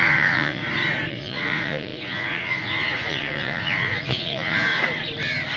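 A flock of crows cawing, many short calls overlapping.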